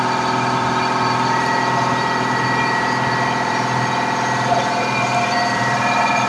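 Diode laser engraver running: the small cooling fan on the laser module and the gantry's stepper motors give a steady hum and whine while the head engraves wood. A higher whine comes in about one and a half seconds in and fades out near the end.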